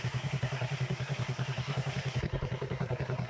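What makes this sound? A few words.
UTV engine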